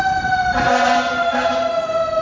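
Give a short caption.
Fire engine siren wailing as the engine pulls out and drives off: the pitch winds up sharply several times and falls away slowly in between.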